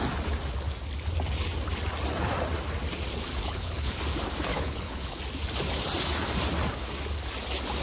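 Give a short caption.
Water waves splashing.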